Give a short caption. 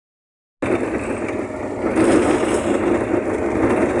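Volkswagen Kombi van driving along a sandy dirt road: steady engine and road noise, heard from inside the van.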